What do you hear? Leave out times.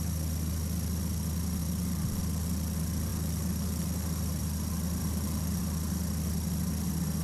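Ikarus C42 microlight's engine and propeller running steadily in flight: a low, even drone.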